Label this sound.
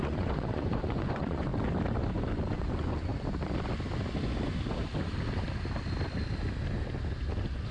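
wind noise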